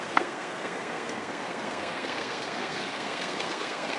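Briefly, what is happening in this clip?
Steady rush of a river running full after heavy rain.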